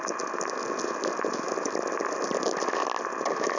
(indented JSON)
{
  "title": "Senheida, Latvia, strong VLF atmospheric electricity",
  "date": "2020-07-30 22:00:00",
  "description": "recorded with VLF receiver. some tweakers are heard",
  "latitude": "55.77",
  "longitude": "26.74",
  "altitude": "156",
  "timezone": "Europe/Riga"
}